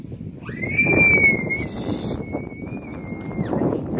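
One long, high, steady whistle of about three seconds that rises sharply at the start and drops away at the end, with a brief hiss partway through.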